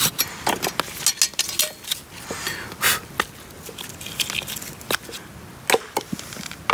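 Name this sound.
campfire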